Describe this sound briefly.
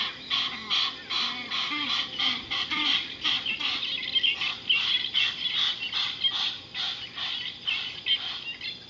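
Wild birds calling.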